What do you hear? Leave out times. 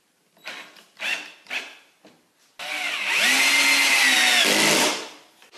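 A power drill runs in two short bursts, speeding up and slowing down, with a few clicks between.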